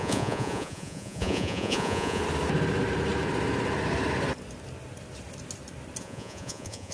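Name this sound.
bakery machinery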